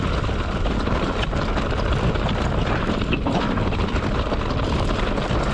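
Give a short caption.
Steady rushing rumble of a mountain bike descending a trail at speed: wind buffeting a body-mounted camera's microphone over tyre roar and the bike's rattle, with no let-up.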